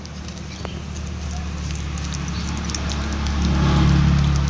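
A hand smearing thick ground masala paste onto Indian mackerel (bangude) in a steel plate: soft wet squishing with small scattered taps and clicks. Under it runs a steady low hum that swells toward the end.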